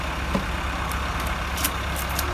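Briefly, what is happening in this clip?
Plastic nutrient bottles being handled.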